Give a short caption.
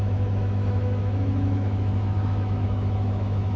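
Steady low electrical hum of a refrigerated ice-cream display freezer's compressor, one deep unchanging drone with fainter higher tones above it.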